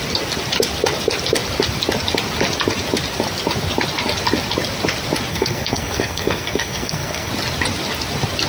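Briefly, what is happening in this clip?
Fox lapping and eating raw egg from a hand: quick, irregular wet clicks of tongue and jaws.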